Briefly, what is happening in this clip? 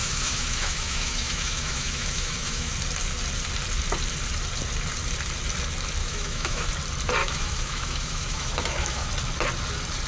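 Raw ground meat sizzling in hot oil with onion and garlic in a nonstick frying pan.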